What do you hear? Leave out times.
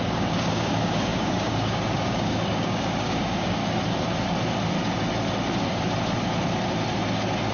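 Mini combine harvester running steadily while it cuts and threshes the standing crop: a constant engine drone over the clatter and rush of its cutting and threshing gear.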